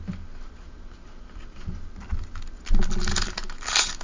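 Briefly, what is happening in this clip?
Trading cards being handled and flipped through by hand: cards sliding and flicking against each other, with crinkling from a foil pack wrapper.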